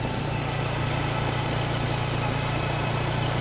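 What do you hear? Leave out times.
ATV engine running steadily at low speed, its pitch drifting up and down with the throttle.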